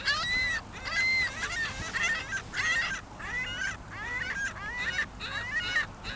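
Canada goose honking over and over, a rapid series of calls about two or three a second with a couple of short breaks.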